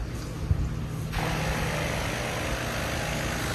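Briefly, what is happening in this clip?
Hiss of herbicide spraying from a backpack sprayer's wand nozzle, coming in bursts broken by short pauses as the trigger is let go and squeezed again.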